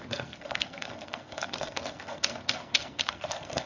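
Wire whisk beating melted almond bark coating in a glass batter bowl, its wires clicking rapidly and irregularly against the glass.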